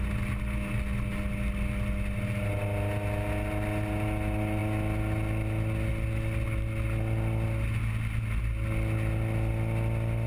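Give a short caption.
Honda B16A four-cylinder VTEC engine heard through its custom sidepipe exhaust (4-1 header, test pipe, resonator and SLP Loud Mouth muffler) while the car is driven. The loud exhaust note climbs slowly and drops back a few times at gear or throttle changes. Tyre and road noise sit underneath, picked up by a microphone right beside the side-exit pipe.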